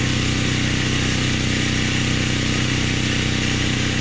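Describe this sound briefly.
A small engine running steadily at constant speed, an unchanging drone.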